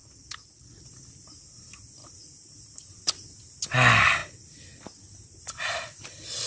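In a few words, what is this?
insects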